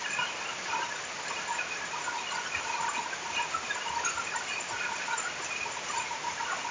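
Steady rain falling on dense forest foliage, an even hiss. Short high chirps repeat throughout, scattered over the rain.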